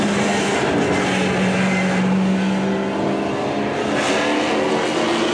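Dirt-track racing pickup trucks' engines running at speed around the oval: a loud, steady engine drone from the field of trucks.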